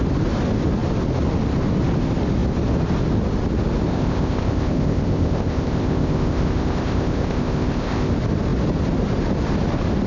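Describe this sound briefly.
Steady road noise of a car at highway speed, a low rumble of tyres and wind at an even level, sped up to double speed.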